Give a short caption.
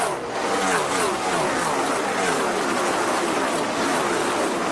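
A pack of NASCAR Sprint Cup stock cars with V8 engines racing past at full speed, one after another. Each engine note drops in pitch as the car goes by.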